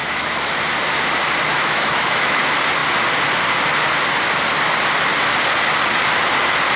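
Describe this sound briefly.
Heavy monsoon rain with wind: a loud, dense, steady hiss of a downpour.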